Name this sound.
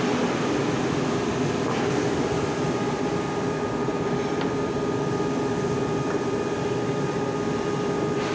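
hammer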